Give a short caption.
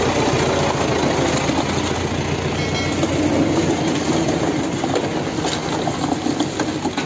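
HMT 5911 tractor's diesel engine running steadily under load while pulling a heavily loaded sugarcane trailer, with rattling from the trailer.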